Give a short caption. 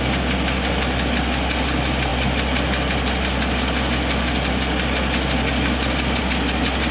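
Tractor engine running steadily, powering a boom-mounted hydraulic brush trimmer whose cutter head is working through brush and undergrowth.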